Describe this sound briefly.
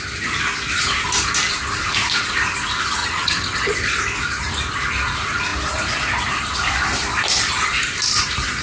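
Scattered light clicks and taps of plastic toys and building bricks being knocked about by playing kittens on a tiled floor, over a steady hiss.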